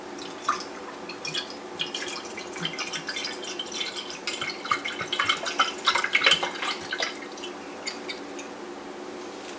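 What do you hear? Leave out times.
Liquid nickel-plating solution poured from a plastic bottle into a shallow plastic tub, splashing and trickling.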